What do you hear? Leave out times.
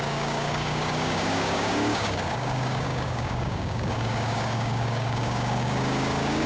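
Moto Guzzi 1100 Sport's air-cooled V-twin engine running while riding, its revs rising and falling several times, over a steady rush of wind.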